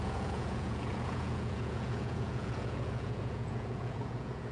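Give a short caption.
English Electric Class 20 and Class 37 diesel locomotives working in multiple, passing at full power with a deep, steady engine note.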